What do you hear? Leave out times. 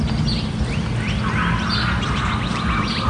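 1991 Chevy Caprice's V8 idling, a steady low exhaust rumble.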